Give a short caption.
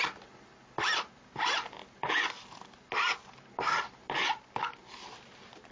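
A hand file rasping against a newly fitted heel tip to smooth its edges.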